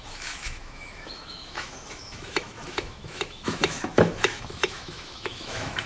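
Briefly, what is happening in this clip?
Scattered knocks and clinks of cooking utensils against pots.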